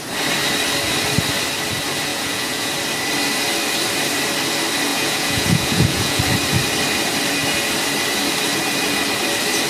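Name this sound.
motor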